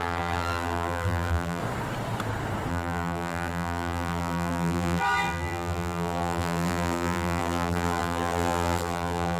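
Steady city street traffic noise, with one short car horn toot about halfway through.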